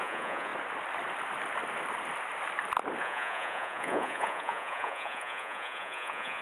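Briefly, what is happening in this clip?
Sea water washing and sloshing against the shoreline rocks: a steady rushing hiss.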